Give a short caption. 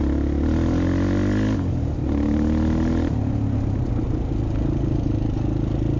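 Suzuki LT-Z400 quad's big-bore single-cylinder four-stroke engine under way, its pitch rising and falling again and again as the rider accelerates and backs off.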